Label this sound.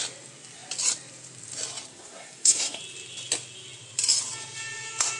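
spatula in pan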